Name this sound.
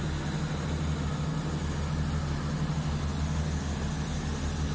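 train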